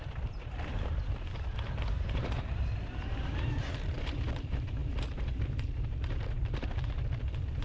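Heavy wind rumble on an action camera's microphone as a mountain bike is ridden along a rough trail, with a steady stream of clicks and rattles from the tyres and bike over the ground.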